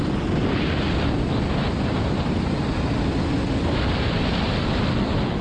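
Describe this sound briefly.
Engines of many racing vehicles running loudly and continuously.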